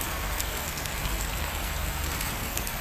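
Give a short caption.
Steady rain falling on wet pavement: an even hiss with scattered drop ticks.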